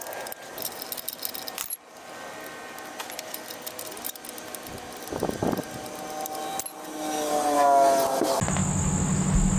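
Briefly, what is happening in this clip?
Fast-forwarded wrench work on steel engine mounting bolts: a quiet, rapid run of small metal clicks and clinks.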